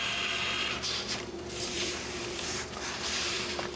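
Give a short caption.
PageFlip Lite automatic page turner: a click.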